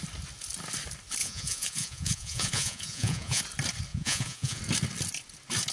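Irregular knocking and thumping in a fishing boat, with sharp clicks mixed in, busiest in the middle and dying away near the end.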